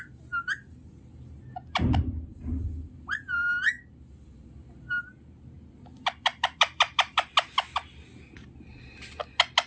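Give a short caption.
Young parakeet giving short rising whistled chirps.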